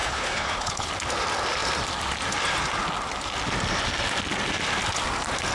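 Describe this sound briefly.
Mountain bike riding over a rocky gravel trail: a steady crunching and crackling of tyres on grit and stones with wind buffeting the microphone.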